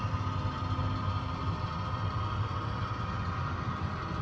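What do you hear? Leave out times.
Model grain train running: three model Canadian National GP38 widecab locomotives pulling hopper cars over a model bridge, with a steady engine-like hum and a whine over the rumble of the cars rolling on the track.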